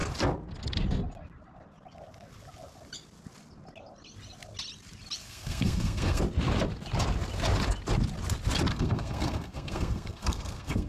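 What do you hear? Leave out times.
Leafy pruned tree branches rustling and crackling as armfuls are dumped and shoved into a trailer.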